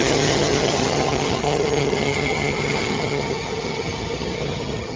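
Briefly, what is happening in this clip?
JR West 700 series 7000 Rail Star shinkansen pulling out and accelerating past: its traction motors whine with several tones rising steadily in pitch over the wheel and rail noise.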